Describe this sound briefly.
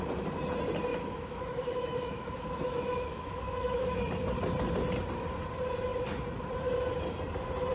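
Loaded freight train of covered hopper cars rolling past at close range, its wheels rumbling and clicking over the rails, with a steady whine running underneath.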